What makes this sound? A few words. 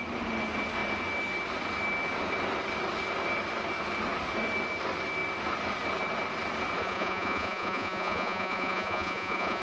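fire engine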